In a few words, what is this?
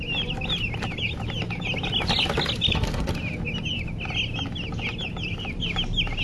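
chick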